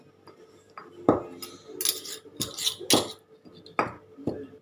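Stone pestle knocking into a stone mortar, with a metal spoon clinking against it, as a child pounds in about seven uneven strokes.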